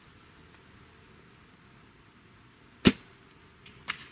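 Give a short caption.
A traditional bow shot.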